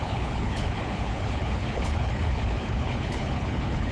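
Steady low rumble of vehicle traffic and running engines, with one short click about two seconds in.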